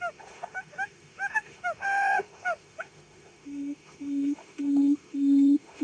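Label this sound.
quail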